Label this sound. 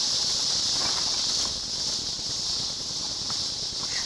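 insects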